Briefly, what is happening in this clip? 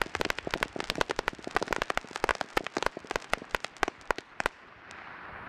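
Fireworks.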